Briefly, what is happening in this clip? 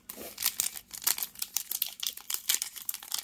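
Foil Pokémon TCG booster pack wrapper crinkling and tearing as it is handled and ripped open.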